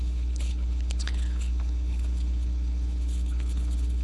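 Steady low electrical hum, with a few faint snips of scissors cutting paper in the first couple of seconds.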